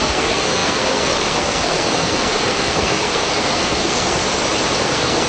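Steady rushing of a small stream.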